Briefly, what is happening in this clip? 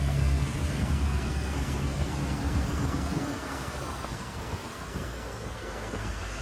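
Boat motor running as the boat cruises, its low hum swelling and fading, with wind on the microphone and water rushing past the hull.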